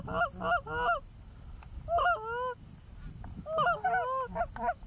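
Canada geese honking and clucking: a fast run of short clucks in the first second, then two groups of longer overlapping honks about two and four seconds in.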